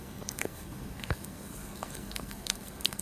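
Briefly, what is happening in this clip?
A cat chewing and eating wet food, with irregular wet smacking and clicking chews throughout.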